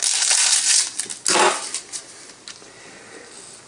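Foil trading-card booster wrapper crinkling as the cards are slid out of it: a longer rustle in the first second and a short sharp one about one and a half seconds in.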